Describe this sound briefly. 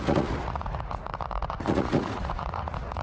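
Machine gun firing rapidly and continuously in a live-fire exercise.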